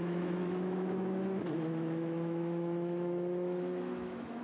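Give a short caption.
GT race cars accelerating out of a corner, engines climbing through the gears with a string of quick upshifts, each shift dropping the pitch before it rises again. There are two such runs.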